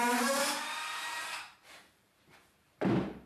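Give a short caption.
Electric drill running while boring into bone, its pitch dipping under load and recovering.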